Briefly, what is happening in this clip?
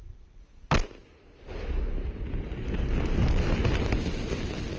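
A WWII bomb being detonated on a sand beach.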